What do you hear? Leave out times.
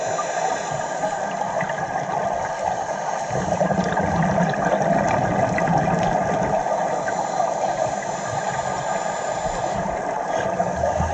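Underwater sound heard through a dive camera: a steady watery hiss with a faint hum.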